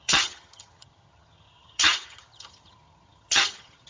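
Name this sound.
air rifle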